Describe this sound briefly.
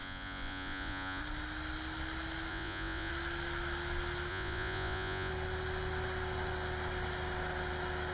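Align T-Rex 500 electric RC helicopter spooling up.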